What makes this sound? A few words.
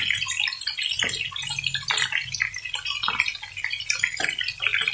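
frying oil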